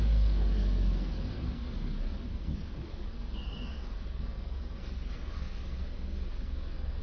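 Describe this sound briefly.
Inside an Optare Versa single-deck bus on the move.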